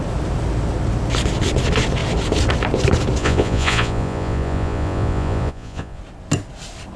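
Scratchy rubbing and ticking of a sanding sponge worked over dried filler on a small diecast car panel, in quick irregular strokes that stop about three and a half seconds in. A single sharp click near the end.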